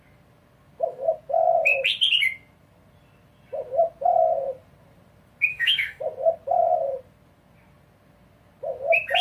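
Spotted dove cooing, four short low coo phrases a few seconds apart, each of two or three notes, in the fast, pressing 'kích bổi' calling style. Higher chirping notes come with three of the phrases.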